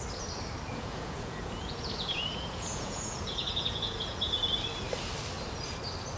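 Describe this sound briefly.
Outdoor background noise, steady and low, with small birds chirping and trilling on and off over it.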